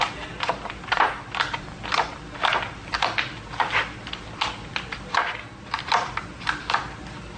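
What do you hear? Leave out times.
Punched cardstock pages being pressed onto the plastic discs of a disc-bound planner.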